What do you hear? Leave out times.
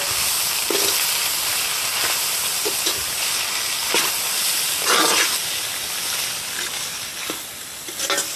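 Goat blood fry sizzling in a hot iron wok-like pan, a steady hiss.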